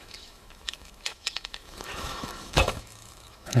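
A few light clicks of an arrow being readied on a short Turkish Sipahi bow, then, about three-quarters of the way in, one sharp crack as the bow is shot.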